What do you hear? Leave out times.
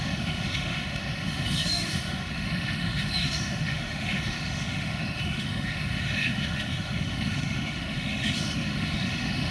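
Aberdeen and Rockfish Railroad freight train rolling slowly, a distant, steady low rumble. Faint high chirps come through now and then.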